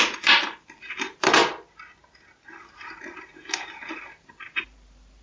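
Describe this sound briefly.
Small steel parts of an Astra Cadix revolver's cylinder clicking and scraping as the ejector rod and its spring are fitted into the cylinder by hand. A series of sharp metal clicks.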